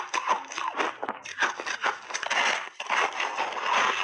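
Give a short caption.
A frozen ice cake coated in milk powder, bitten in big bites and chewed close to the microphone: a dense run of crisp, crackling crunches with a few short pauses.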